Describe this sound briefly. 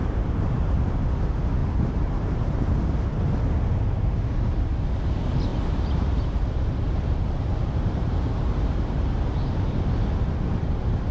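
Wind buffeting the microphone of a camera on a moving car, a steady low rumble mixed with road noise.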